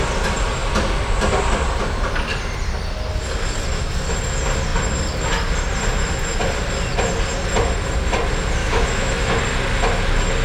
Soundscapes > Urban
Versova Andheri Mumbai Construction Urban December 2025 2
Construction sounds of tall buildings captured among shorter buildings. Interesting decay of jackhammer hammer drill circular saw sounds. Captured in Inlaks, a housing society of old short 3 storey buildings set to be demolished. Part 2 of 2